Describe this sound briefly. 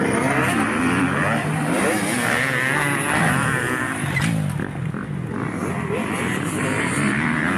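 Several motocross dirt bike engines revving and accelerating over the jumps, their pitch rising and falling again and again.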